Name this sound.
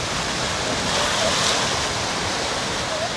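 ocean waves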